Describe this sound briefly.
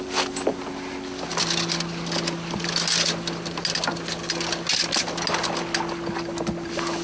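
Metal ice-climbing gear clinking and jangling, carabiners and hardware knocking as the rope is handled through a harness carabiner, in many short scattered clicks.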